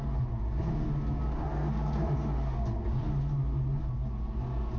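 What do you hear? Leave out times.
Car engine heard from inside the cabin, driven hard through a cone slalom, its revs climbing and falling again and again as the driver accelerates and lifts between the cones.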